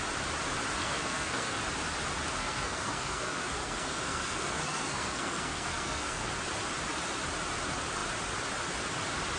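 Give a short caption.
Steady rain falling on the shop roof: an even, unbroken hiss.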